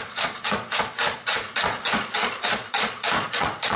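Chef's knife dicing an onion on a wooden cutting board: a steady run of quick crisp cuts, about four a second, each slicing through the onion and tapping the board.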